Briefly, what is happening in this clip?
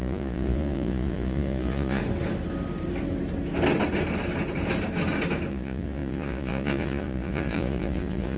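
Heavy construction machinery at work: an engine running steadily under metal clanking and rattling.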